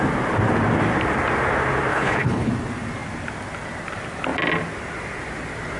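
Handling noise as a bass is lifted by hand from the water into a fishing kayak: a couple of seconds of rustling and splashing ending in a click, then a short creak past the middle.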